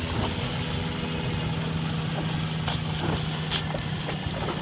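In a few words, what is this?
outboard motor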